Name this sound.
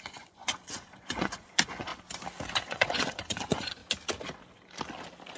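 footsteps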